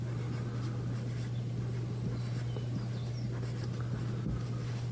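Graphite pencil scratching lightly on paper in short strokes, drawing small scales, over a steady low hum. A soft tap about four and a half seconds in.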